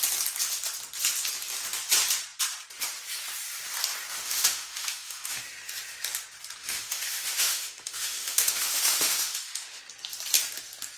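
Small plastic bags of diamond-painting drills crinkling and rustling as they are picked up and laid out by hand, in irregular crackles.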